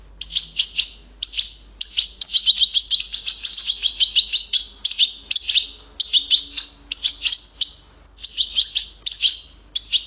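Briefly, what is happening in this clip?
Several fledgling European goldfinches giving rapid, high-pitched begging chirps in quick runs while being hand-fed.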